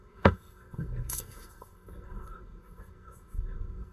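A sharp click about half a second in, then a brief scratchy rustle about a second later, with a few faint ticks over low room noise.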